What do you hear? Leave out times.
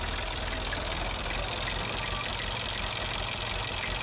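Farm tractor engine running steadily at low revs with a rhythmic knocking clatter.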